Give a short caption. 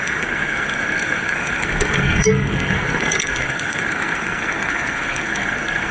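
Underwater sound picked up through a GoPro's waterproof housing hanging on a fishing line.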